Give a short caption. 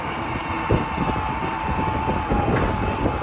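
Hitachi EX300 hydraulic excavator's diesel engine running under load as it digs, with a steady, slightly wavering high whine over the deep rumble and repeated clanks and scrapes of the bucket in the soil.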